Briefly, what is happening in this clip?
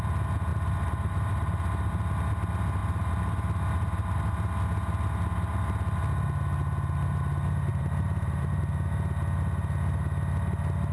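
Breezer ultralight aircraft's piston engine and propeller droning steadily in cruise flight.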